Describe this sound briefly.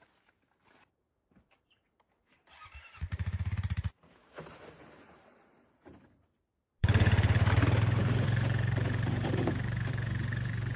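ATV engine running as the quad pulls away towing a loaded sled, its sound fading steadily as it drives off.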